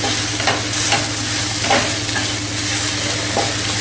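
Mushrooms and masala sizzling in a non-stick kadai while a spatula stirs them, scraping against the pan a few times. The mushrooms are being fried to cook off the water they release.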